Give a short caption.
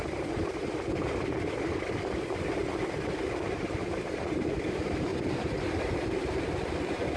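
Sumitomo SH210 hydraulic excavator's diesel engine running steadily under load as it digs and loads a dump truck.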